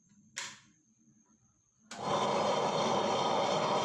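A click about half a second in, then about two seconds in a Prestige table-top wet grinder starts up and runs steadily, its stone rollers turning in the stainless steel drum with a little water in it: a first-use rinse to wash out dust.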